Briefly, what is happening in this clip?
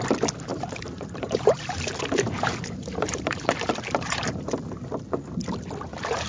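Muddy water sloshing and splashing in a plastic basin as a hand scrubs a toy airplane in it, in quick, irregular splashes.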